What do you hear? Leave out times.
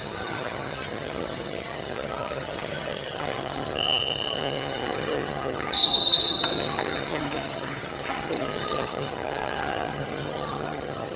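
Sports hall full of voices, with coaches and spectators calling out.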